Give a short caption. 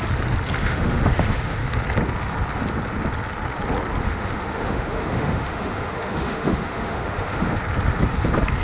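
Wind buffeting the microphone of a camera on a moving electric scooter, with a steady low rumble from riding over the road.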